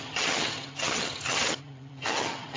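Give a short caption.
Cordless Milwaukee impact wrench hammering in repeated short bursts on the bolt of the steering shaft's collar.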